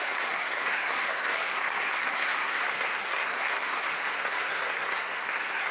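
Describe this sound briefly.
Sustained, steady applause from a large crowd of members of parliament clapping.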